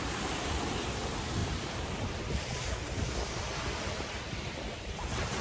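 Wind buffeting the phone microphone over the steady wash of small waves on a sandy shore.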